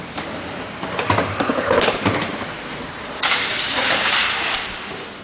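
Skateboard rolling over rough concrete, with a cluster of clacks and knocks from the board about one and a half seconds in, then a louder rolling hiss that starts suddenly just past halfway and fades.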